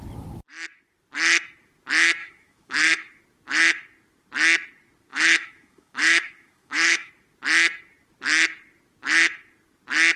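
An animal's short, harsh call repeated about fourteen times at an even pace, a little under a second apart. A different, wavering call starts near the end.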